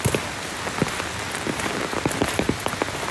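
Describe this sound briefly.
Steady rain: a constant hiss with many separate raindrops ticking close by at irregular intervals.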